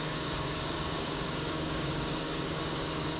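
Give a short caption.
High-pressure sewer jetting running steadily: a continuous roar and hiss of the jetting nozzle working through the drain pipe, with a steady machine hum under it.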